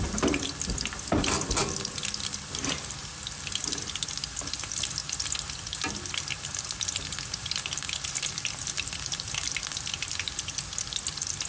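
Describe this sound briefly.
Flour-battered shrimp deep-frying in hot oil: a steady sizzle with constant small crackles.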